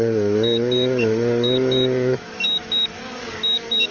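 DJI Mini 4 Pro's propellers and motors humming steadily as it descends to land, wavering slightly in pitch, then dropping sharply to a faint hum about two and a half seconds in. Pairs of short high beeps repeat about once a second throughout as a landing alert.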